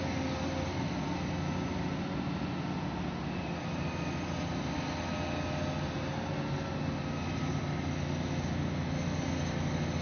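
Volvo EC210CL tracked excavator's diesel engine running steadily while the arm and bucket work, with a faint steady whine over the engine note.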